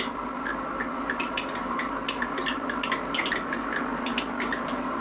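Light, irregular ticking and clicking, several a second, over a steady machine hum.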